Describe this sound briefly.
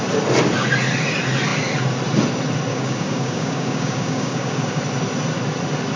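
Keith walking floor of an aluminum live-floor trailer running: a steady low drone from its drive.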